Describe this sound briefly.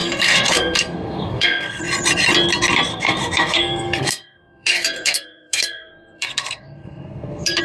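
Hand work on the metal parts of a reel lawn mower: scraping and rubbing, broken by many sharp clinks and taps of metal that ring briefly, with short pauses between.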